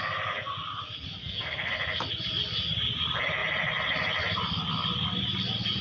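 Frog chorus. Three rapid pulsed, bleating calls of about a second each stand out over a steady high-pitched chorus and a fast, low croaking underneath.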